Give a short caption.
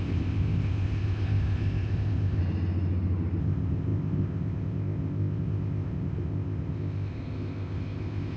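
A parked vehicle's engine idling, a steady low hum heard from inside the cabin, with a light hiss of rain on the roof and windshield.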